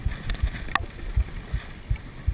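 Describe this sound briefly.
Mountain bike riding over a rough dirt trail: a steady rumble and rattle from the tyres and frame, with three sharp knocks standing out.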